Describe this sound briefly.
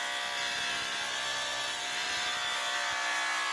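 Electric rotary buffer running steadily at speed against an aluminum fuel tank, cutting with brown Tripoli compound.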